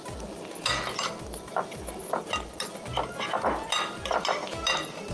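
A metal spoon clinking and scraping against a glass Pyrex baking dish as it is greased with ghee: a run of short, light clinks and taps, a few of them ringing briefly.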